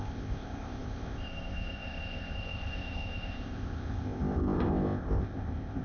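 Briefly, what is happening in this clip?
Central Line 1992-stock tube train standing at a platform.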